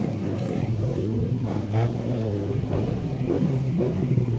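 A pack of many motorcycle engines running together at idle, with a steady low hum. About two seconds in, one engine is revved and its pitch falls back.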